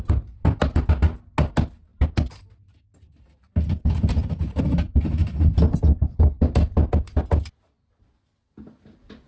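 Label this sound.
hammer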